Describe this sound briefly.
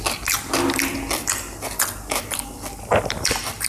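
Close-miked biting and chewing of a toasted aloo (potato) sandwich: irregular, sharp crunches of the toasted bread with chewing in between.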